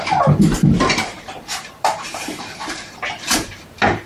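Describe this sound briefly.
Kittens at play.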